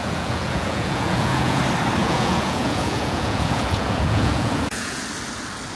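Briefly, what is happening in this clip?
City street traffic noise.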